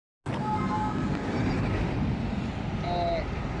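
City road traffic running steadily with wind on the microphone, with a few brief high tones about a second in and a short word spoken at the end.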